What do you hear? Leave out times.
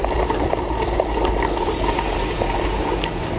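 Road bicycle rolling, heard from a camera mounted on its handlebars: a steady rumble of tyres and wind.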